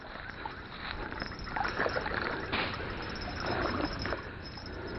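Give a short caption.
A hooked fish splashing and thrashing in the shallow river water as it is reeled in to the bank.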